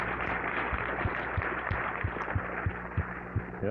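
Audience applauding lightly: scattered, uneven hand claps over a hiss of many hands.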